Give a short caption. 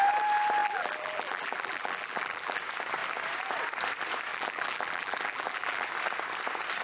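Audience applauding steadily.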